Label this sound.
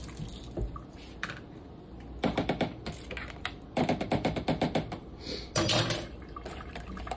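spoon stirring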